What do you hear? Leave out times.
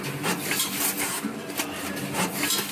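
Rotary pouch packing machine running: a continuous mechanical clatter of clicks and rattles repeating in a regular cycle as the carousel indexes and its grippers open and close.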